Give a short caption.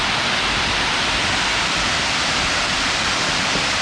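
Steady rushing of Tvindefossen waterfall, water cascading down a tiered rock face.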